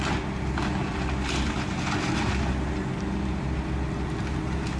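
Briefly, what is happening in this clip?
Heavy diesel engines running with a steady low drone.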